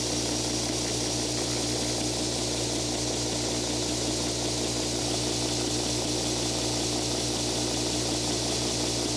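Belt sander running steadily with an abalone shell inlay blank held against the moving belt, being sanded down to fit its fretboard cavity: a steady motor hum under a high hiss.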